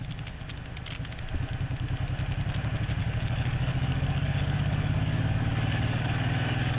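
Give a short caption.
Motorcycle engine running under way, a steady pulsing note.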